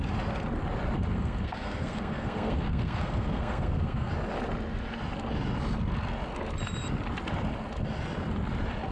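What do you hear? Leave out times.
Wind buffeting the microphone while a mountain bike is ridden, a steady rumbling noise that swells in irregular gusts.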